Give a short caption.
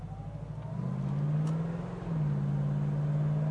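A 1970 Plymouth Cuda's 383 V8 accelerating through the gears, heard from inside the cabin.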